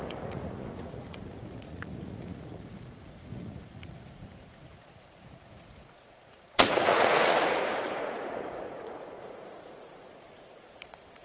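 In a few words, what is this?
rifle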